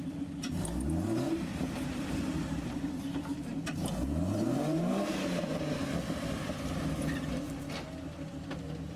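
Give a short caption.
Jeep engine revving in repeated bursts while rock crawling up a steep ledge, its pitch climbing and dropping back several times.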